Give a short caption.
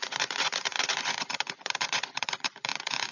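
Ground fountain firework spraying sparks.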